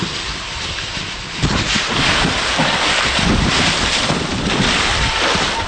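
Scraping and scuffing of a person sliding and stepping down a steep sand-and-clay slope, with rustling and wind buffeting on a body-carried camera's microphone. It is a continuous rough noise that grows louder about one and a half seconds in, with irregular low thumps.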